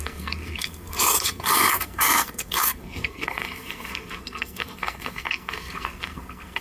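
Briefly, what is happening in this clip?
Pho noodles slurped and chewed close to the microphone: loud slurps come in three spells.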